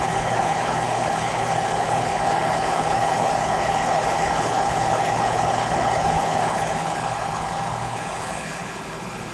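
Electric fans running steadily off a 400 W inverter on a 12 V battery: a constant whir with a steady mid-pitched tone and a low hum, getting quieter about seven and a half seconds in.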